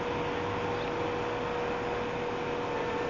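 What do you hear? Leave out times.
A steady hum with a constant mid-pitched tone over an even hiss, with faint low rumbles coming and going.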